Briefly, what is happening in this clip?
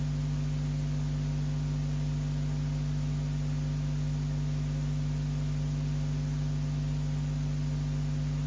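Steady electrical mains hum: a buzz of several fixed tones over a hiss, with no change in pitch or level.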